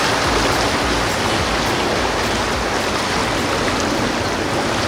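Steady rushing water noise with a low rumble underneath.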